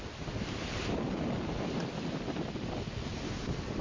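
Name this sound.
ocean waves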